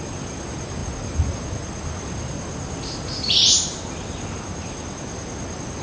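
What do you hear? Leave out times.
Tropical forest ambience: a steady high-pitched insect drone.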